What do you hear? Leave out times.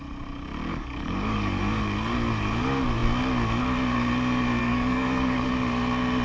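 Dirt bike engine running under load on rough sandy ground.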